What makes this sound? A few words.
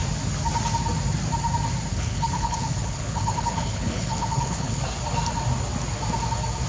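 animal call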